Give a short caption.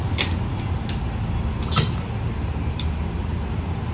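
A few light, sharp clicks and snaps as heat tape is pulled and torn off a tabletop tape dispenser and pressed onto sublimation paper.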